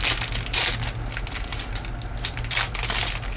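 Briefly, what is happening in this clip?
Foil wrapper of a Panini Prizm red, white and blue trading-card pack crinkling and crackling irregularly as it is handled and torn open.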